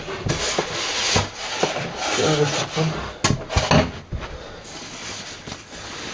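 Rustling and rubbing of soft white protective wrapping and polystyrene packing as a pair of speakers is unpacked, with two sharp knocks a little after three seconds in, the loudest sounds.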